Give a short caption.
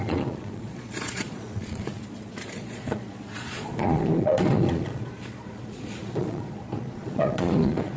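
Irregular knocks, clicks and rustling of a cupboard being opened and things inside it being handled.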